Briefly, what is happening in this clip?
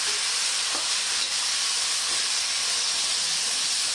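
Loud sizzling and stirring as wet taro-leaf saag fries in hot mustard oil with garlic and red chillies in an iron kadhai.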